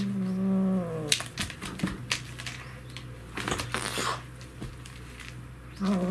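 Cat pawing a toy mouse that hangs on a string from a sisal scratching post: scattered taps and a scratchy rustle about three and a half seconds in. There is a long, low call held for about a second and a half near the start, and a short one near the end.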